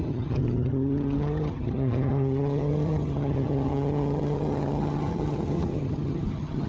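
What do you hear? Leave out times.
Triumph motorcycle engine heard on board.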